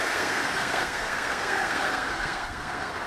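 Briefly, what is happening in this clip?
ČD class 681 Pendolino electric train passing close by, a loud steady rush of wheels on rail and air.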